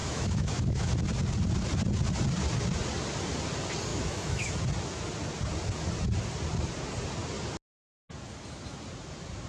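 Wind buffeting the microphone: a steady rushing hiss over a heavy, uneven low rumble. The sound cuts out completely for about half a second near the end.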